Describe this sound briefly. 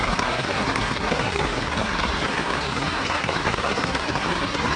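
Heavy rain falling steadily, a dense even hiss.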